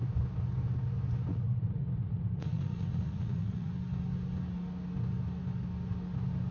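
Ford Super Duty pickup engine idling steadily, run to warm up and circulate its oil after little use over the winter. A single sharp click comes a little under two and a half seconds in.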